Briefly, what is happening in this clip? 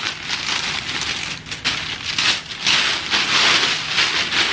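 Tissue paper rustling and crinkling as it is handled and stuffed into a canvas tote bag.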